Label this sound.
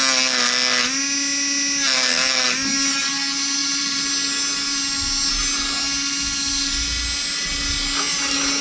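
rotary tool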